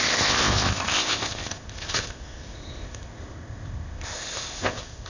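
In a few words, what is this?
plastic bag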